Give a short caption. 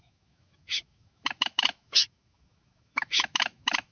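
Recorded bird-trapping lure calls of moorhen and snipe played together.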